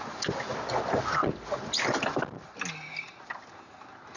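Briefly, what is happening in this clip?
Irregular clicks and knocks, as of things being handled inside a parked car, over a faint steady hiss.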